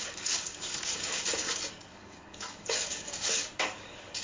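A knife cutting through the crisp baked crust of a Turkish pide in a few short, irregular crunching strokes.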